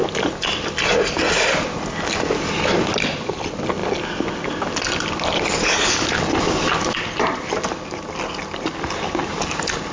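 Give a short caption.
People biting into and chewing glazed roast chicken legs, with many short mouth clicks and smacks.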